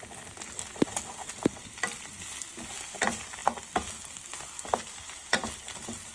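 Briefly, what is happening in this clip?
Chicken pieces and sliced onions sizzling in oil in a frying pan, with irregular sharp knocks and scrapes as a wooden spatula stirs them.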